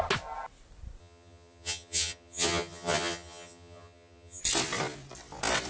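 A homemade wooden gun slingshot shooting a bamboo arrow: a series of short, sharp cracks from the rubber-band release and the arrow striking a plastic water bottle, with two louder cracks in the last two seconds.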